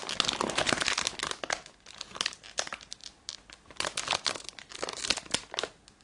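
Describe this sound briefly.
Plastic film wrapper of a biscuit packet crinkling as it is handled and turned in the hands.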